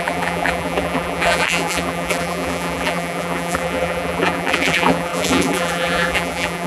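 Small screws of an IDS servo-mount kit being turned in with a hand screwdriver: scattered small clicks and creaks, one sharp click about one and a half seconds in and a quick run of clicks a little past halfway.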